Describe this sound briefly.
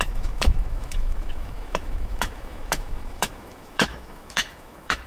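Stihl hatchet, its edge freshly reground to a 28-degree Scandi grind, carving down a billet of cherry wood on a chopping block.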